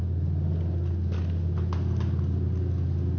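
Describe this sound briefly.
Plastic toy trucks rolled by hand across a tile floor.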